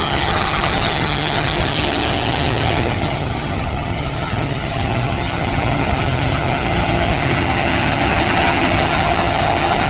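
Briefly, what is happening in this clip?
Hino 500-series diesel dump trucks driving past, engines running loud and steady.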